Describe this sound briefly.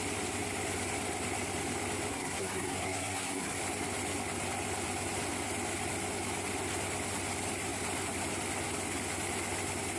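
Antonov An-2's nine-cylinder radial engine idling steadily, turning its four-bladed propeller.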